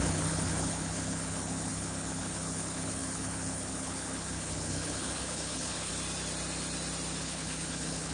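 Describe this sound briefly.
Portable bandsaw sawmill cutting along a squared log: its engine runs steadily under load beneath the hiss of the band blade in the wood.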